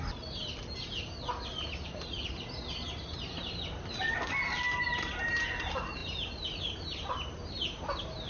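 Chickens chirping: a steady run of short, high, falling chirps, several a second.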